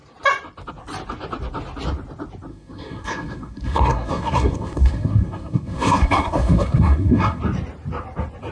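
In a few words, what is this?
dog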